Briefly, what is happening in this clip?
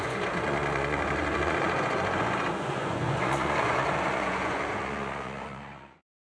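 Heavy diesel engines running: a Volvo L70G wheel loader manoeuvring and a Scania 114G 380 truck driving past close by.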